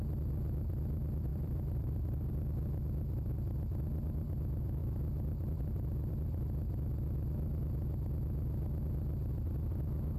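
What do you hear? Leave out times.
Motorcycle engine idling steadily, picked up very loud by a camera mounted on the bike itself.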